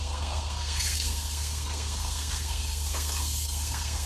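Spiral-cut potato deep-frying in hot oil in a wok: a steady sizzle and bubbling, with a low steady hum underneath.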